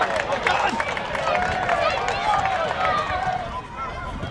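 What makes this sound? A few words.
shouting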